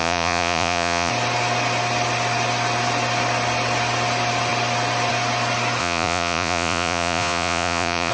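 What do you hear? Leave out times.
RevAir reverse-air hair dryer running at suction tension setting 5, its wand drawing hair in while it dries. It makes a steady rush of air with a low hum and a thin, constant whine that do not change.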